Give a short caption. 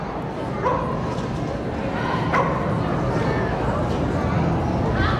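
Bearded collie barking again and again while running an agility course.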